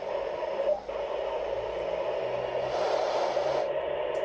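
Amateur radio receiver on the ISS FM downlink hissing with static between calls, with no clear voice coming through. About three seconds in, the hiss turns harsher for under a second.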